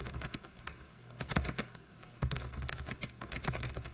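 Typing on a computer keyboard: quick, irregular clusters of key clicks, with a brief pause about halfway through.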